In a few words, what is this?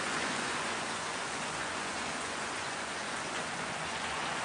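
rain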